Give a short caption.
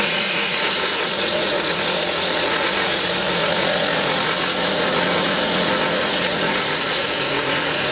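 Old bench drill press running steadily, spinning a wooden sanding drum while a hand-held sanding block is pressed against it: a steady motor hum under the rasp of abrasive on wood.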